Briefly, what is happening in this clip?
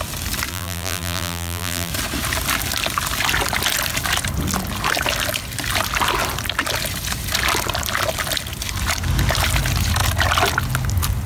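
Hands crumbling red dirt into water and working it into a thin mud in a basin: wet sloshing and trickling in irregular bursts.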